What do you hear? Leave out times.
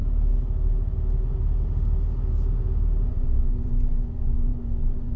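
Semi truck's diesel engine running at low speed, heard from inside the cab as a steady low rumble with a constant hum. Faint scattered clicks rise over it.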